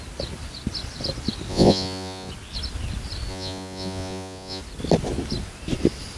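European bee-eaters calling: short, faint, high calls repeated over and over. Two sharp knocks cut in, a small one about two seconds in and a loud one about five seconds in.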